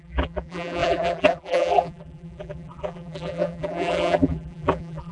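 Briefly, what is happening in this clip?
Power drill driving screws into the plywood lid of a speaker box: a series of about seven short whirring bursts, each a screw being run in, with clicks of screws being handled before them.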